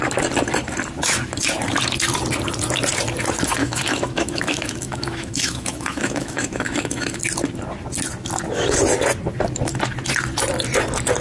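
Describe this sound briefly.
Close-miked eating sounds of wide glass noodles in spicy sauce: steady wet chewing and biting with many short mouth clicks and smacks, and a few louder smacks spread through.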